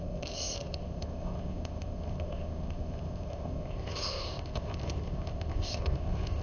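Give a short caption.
Spinning fishing reel being cranked to wind in line, giving faint mechanical whirring and a few clicks, over a steady wind rumble on the microphone.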